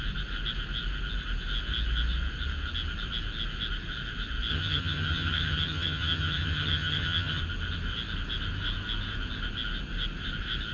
八德區霄裡路, Taoyuan City - Night farmland
Rice Fields, Traffic sound, Frog sound